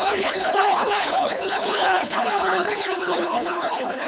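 A protesting crowd of men talking at once, many voices overlapping into a steady chatter.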